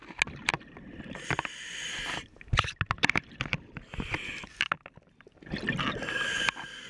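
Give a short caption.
Scuba regulator exhalations heard underwater.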